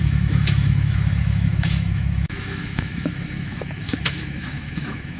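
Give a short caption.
Loose soil scraped into a planting hole with a short-handled hoe and patted smooth by hand: scattered light scrapes.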